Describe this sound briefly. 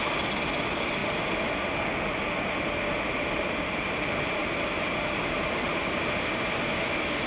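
WashTec Mark VII touchless car wash spraying the car, heard from inside the cabin: a steady rushing of water jets on the body and glass.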